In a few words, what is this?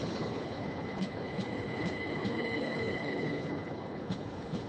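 train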